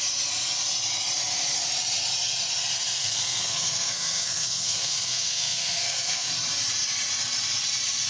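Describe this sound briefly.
Gas torch flame hissing steadily as it is played along the slotted iron core of an induction motor.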